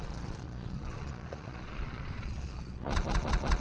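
Mountain bike rolling fast down a dirt trail: a steady rumble of tyres and rushing wind on the camera microphone, then near the end about a second of rapid clattering knocks as the bike slams through rough ground and the RockShox Pike fork bottoms out hard.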